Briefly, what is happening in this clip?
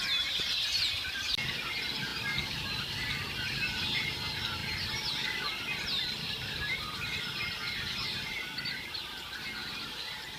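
A chorus of red-winged blackbirds calling, with many overlapping chirps and whistled sweeps, slowly fading away.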